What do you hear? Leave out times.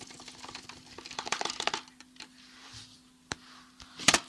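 Cardboard box of a gaming mouse being worked open by hand.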